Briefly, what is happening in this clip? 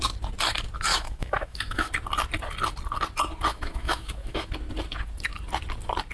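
A person chewing crunchy food close to a clip-on microphone.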